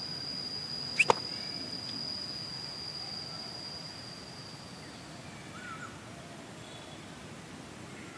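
Outdoor ambience with a steady high insect trill that fades out about five seconds in. A pair of sharp clicks, the loudest sounds, comes about a second in, and a few faint bird chirps follow later.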